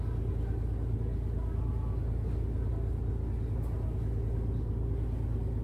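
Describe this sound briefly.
A tour boat's engine running steadily under way, a deep even drone.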